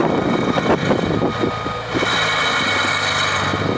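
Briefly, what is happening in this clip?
Diesel engine of a forestry mulcher running hard under load as it shreds autumn-olive shrubs.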